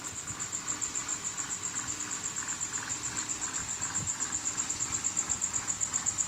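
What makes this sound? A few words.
cricket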